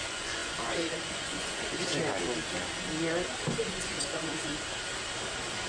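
Indistinct voices of people talking quietly at a distance, over a steady hiss of room noise, with a soft knock a little past halfway.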